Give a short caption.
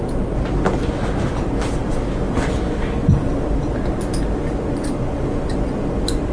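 Scattered light clicks and taps of small tools and parts being handled on a workbench.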